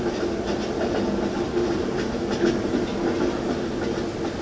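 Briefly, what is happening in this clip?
Recorded sound of a train running, played through exhibit loudspeakers: a steady rumble and hum with a few faint clicks.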